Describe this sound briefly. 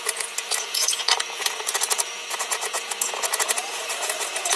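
Chef's knife chopping an onion on a wooden cutting board.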